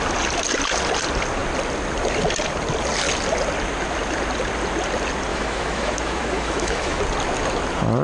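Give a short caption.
Creek water flowing in a steady rush.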